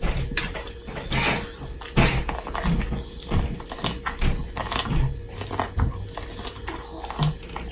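A person chewing and biting up close: a bite of sausage, then bites along an ear of boiled corn on the cob, with irregular wet mouth clicks and smacks. A faint steady hum sits underneath.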